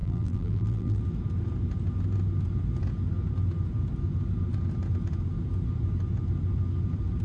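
Steady cabin noise of a Boeing 777-300ER on approach, heard from a window seat: a low drone from its GE90 engines and the airflow, with a faint steady whine above it.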